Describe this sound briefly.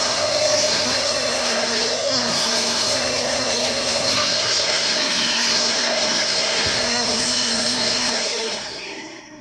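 Household electric motor appliance running loud and steady.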